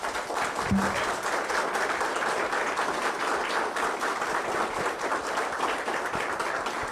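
A small group of people applauding steadily, with a single thump about half a second in.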